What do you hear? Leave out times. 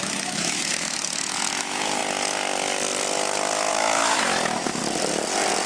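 Several racing riding lawn mowers' small engines running hard at full throttle.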